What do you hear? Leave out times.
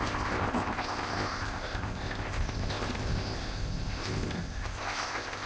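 Downhill mountain bike ridden at speed down a dirt race track.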